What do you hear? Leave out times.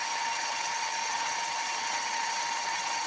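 Mini mill spindle running at steady speed with a high whine, driving a countersink bit that cuts a starting divot in a metal bar.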